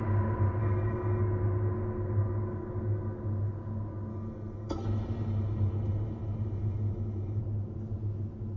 Havnevej, Struer, Danmark - Using an old empty oil tank as an instrument to create sounds
Using an empty oil tank as an instrument to create sounds. Throwing metal parts into the tank, knocking on sides etc. The tanks/silos are situated at the old industrial part of Struer harbor. Sound recorded with Zoom H5 recorder.